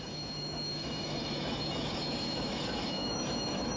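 A train of coupled diesel locomotives rolling past, the wheels squealing on the rails in steady high-pitched tones over a continuous rolling rumble.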